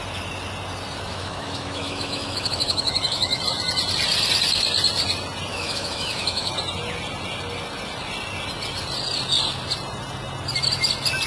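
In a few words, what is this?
bird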